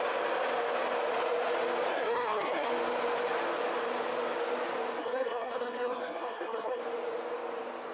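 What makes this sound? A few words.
electric train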